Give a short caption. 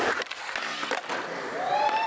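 Skateboard wheels rolling over smooth concrete, a steady loud rolling noise broken by several sharp clacks of the board.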